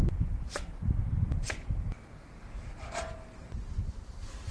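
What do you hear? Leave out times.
Hand sanding of body filler on a steel motorcycle fuel tank.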